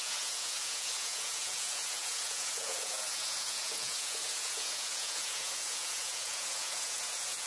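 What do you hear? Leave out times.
Chicken thigh pieces in a caramel and soy-sauce marinade sizzling steadily in a nonstick frying pan over raised heat. A wooden spatula stirs them now and then with soft scrapes.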